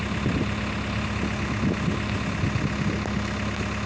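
Tractor diesel engine idling steadily, with a few faint clicks over it.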